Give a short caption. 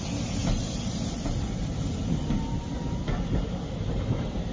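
Passenger coaches of a steam-hauled train rolling past close by, a steady noise of wheels running on the rails.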